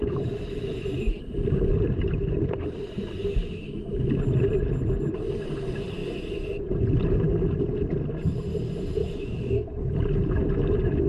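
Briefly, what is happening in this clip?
Underwater sound of a scuba diver breathing on a regulator.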